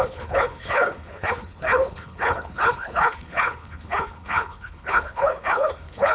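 Young black and tan Kelpie yard dog barking repeatedly while working sheep, a steady run of short barks about two to three a second.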